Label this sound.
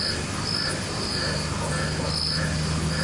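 cricket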